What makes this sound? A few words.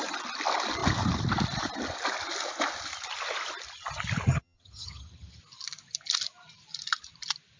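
water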